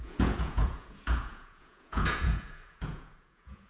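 Heavy thuds and knocks from work on a drywall-covered stud wall being opened up: three sharp knocks in the first second and a half, then a longer crunching thud about two seconds in, and a few weaker knocks after it.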